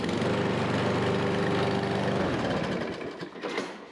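Gasoline lawn mower engine starting on its newly fitted recoil starter rope and running at a steady speed. After about two and a half seconds it falters and weakens, then runs strongly again at the very end.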